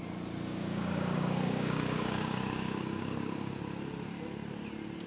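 A passing motor vehicle: a low engine hum that swells to a peak about two seconds in, then slowly fades away.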